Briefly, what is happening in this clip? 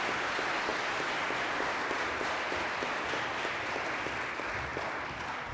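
Audience applauding.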